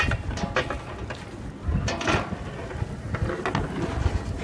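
A stirring paddle knocking and scraping against a large metal cooking pot, giving a few separate clanks.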